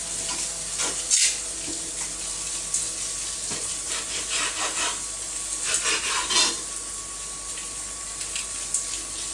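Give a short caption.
Carving knife slicing through a braised veal roast and scraping against a wooden cutting board: a few short, scattered strokes over a faint steady hiss.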